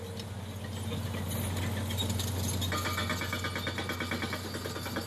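Micropile drilling rig running, its engine droning steadily, with the rapid, even hammering of the pneumatic rock drill starting up again about two and a half seconds in.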